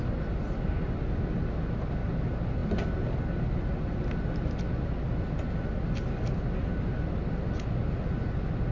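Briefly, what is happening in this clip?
Vehicle engine running steadily, a low rumble with a faint steady high whine, and a few sharp clicks scattered through it.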